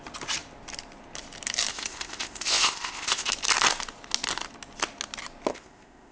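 Foil wrapper of a 2023 Upper Deck Marvel What If...? trading-card pack crinkling in the hands as the pack is opened and the cards are drawn out, in irregular bursts that are loudest about halfway through and die away near the end.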